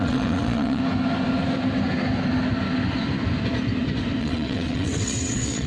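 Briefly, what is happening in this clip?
Express train passing at speed behind a WAP-5 electric locomotive: a steady rumble of coach wheels on the rails with clickety-clack over the joints.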